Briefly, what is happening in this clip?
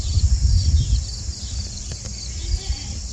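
Steady high chorus of crickets and other insects, with many short repeated chirps.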